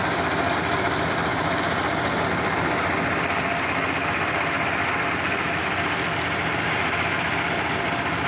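Small diesel engine running steadily while it drives a drum paddy thresher. Bundles of rice stalks are being fed into the spinning drum, and the threshing of straw and grain adds a dense, even noise over the engine's beat.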